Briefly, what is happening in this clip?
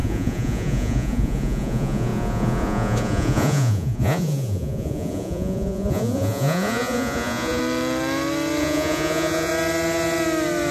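Suzuki GSX-R1000's inline-four engine being revved hard at a drag strip start line, its pitch repeatedly rising and dropping.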